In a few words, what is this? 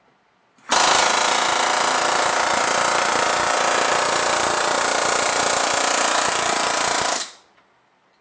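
air hammer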